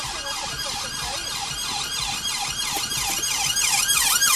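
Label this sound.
police siren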